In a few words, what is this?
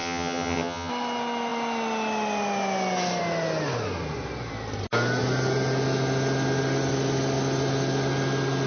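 leaf blower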